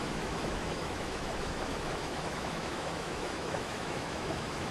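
Steady rushing of a large waterfall: an even, unbroken wash of falling water.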